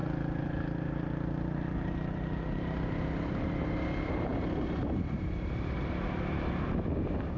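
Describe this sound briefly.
Vehicle engine running at a steady pace while travelling, its pitch rising slowly.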